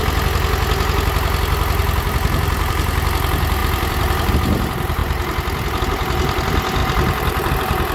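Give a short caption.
Farm tractor engine running steadily as it pulls a potato planter across ploughed ground.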